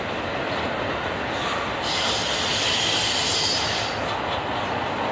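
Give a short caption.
Norfolk Southern freight train rolling past, a steady rumble of its cars' wheels on the rails.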